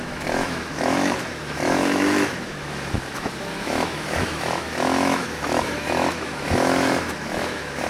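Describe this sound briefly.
ATV engine running steadily as the quad is ridden over a rough, muddy field track, with a few knocks from the bumps.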